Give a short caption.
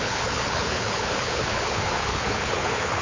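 Small waterfall cascading over rock boulders into a stream pool.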